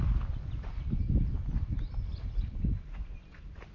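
Footsteps of someone walking along a path with a handheld camera, under a heavy, uneven low rumble like wind on the microphone; the rumble eases about three seconds in.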